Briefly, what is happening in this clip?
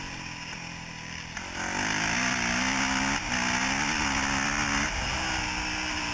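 Yamaha YZ426F four-stroke single-cylinder dirt bike engine being ridden, revving up and down through the gears over wind rush.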